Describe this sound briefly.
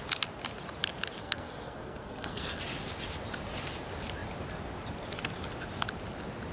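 Sheet of kami origami paper crinkling and clicking as it is folded and pressed into creases by hand.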